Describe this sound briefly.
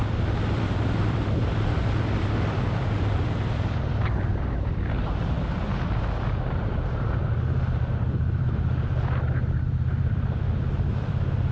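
Motorcycle engine running steadily while riding at a constant pace, with wind rushing over the bike-mounted microphone.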